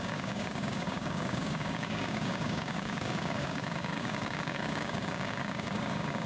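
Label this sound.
go-kart engine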